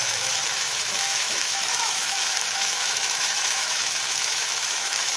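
Gram-flour (besan) batter with two okra pods frying in hot oil in a kadai: a steady, even sizzle.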